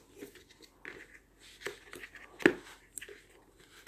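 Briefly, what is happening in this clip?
A plastic VHS tape case being handled on a carpeted floor: scattered light clicks and knocks.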